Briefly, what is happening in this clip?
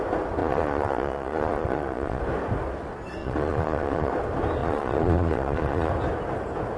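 Continuous rattle of distant gunfire from street clashes, many rapid shots running together and echoing across the city.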